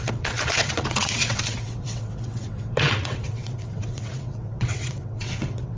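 Oracle cards shuffled by hand: a quick run of light card clicks for about two seconds, then a single sharp knock about two and a half seconds in as cards are set down on the wooden table. A faint brief slide follows near the end, over a steady low hum.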